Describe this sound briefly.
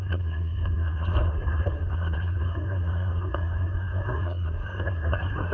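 Mountain bike riding over a rough forest singletrack, heard from a bike-mounted camera: a steady low rumble of the trail and air on the microphone, with many small clicks and knocks as the bike rattles over roots and stones.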